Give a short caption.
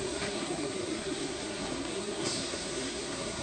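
Steady machine hum of a computer-to-plate line running as a thermal printing plate is carried on the transport conveyor into an Agfa Arkana 125 plate processor.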